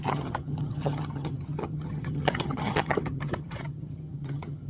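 Plastic packaging crinkling and crackling in the hands as a knife and its hard plastic sheath are unwrapped from a clear plastic bag, with scattered sharp clicks of plastic. A steady low hum runs underneath.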